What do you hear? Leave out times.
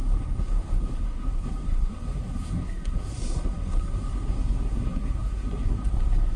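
Inside a moving car: steady low rumble of the engine and tyres at low speed.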